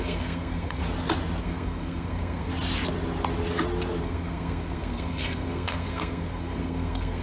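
Large tarot cards being laid one at a time onto a pile on a wooden table: a few faint clicks and soft slides of card stock over a steady low hum.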